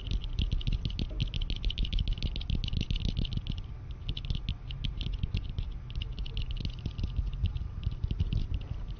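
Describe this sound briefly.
Small white plastic bottle caps tapped and clicked close to the microphone in quick, typing-like runs of clicks.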